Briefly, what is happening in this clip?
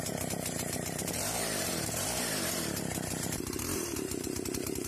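Old two-stroke chainsaw being pull-started.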